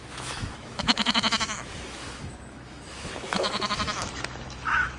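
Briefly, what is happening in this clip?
Goats bleating.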